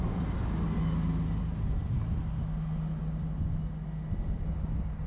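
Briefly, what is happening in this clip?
City street traffic: motor vehicles driving past with a continuous low hum and road noise.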